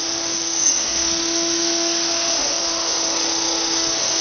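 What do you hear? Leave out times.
Wet-dry vacuum cleaner running steadily with a hum and a strong airy hiss, sucking marble-polishing slurry off the floor through a squeegee wand.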